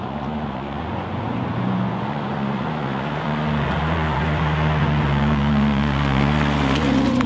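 A 2018 Subaru WRX's turbocharged flat-four exhaust, run through a Nameless 3-inch axleback muffler delete, as the car drives up and passes close by. It grows steadily louder and is loudest near the end as the car goes past.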